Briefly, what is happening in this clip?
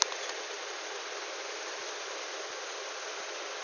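Steady background hiss.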